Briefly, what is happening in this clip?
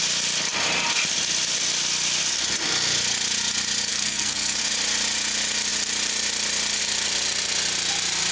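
Concrete block-making machine vibrating its steel mould to compact concrete into six 5-inch hollow blocks: a loud, steady mechanical din with a low hum.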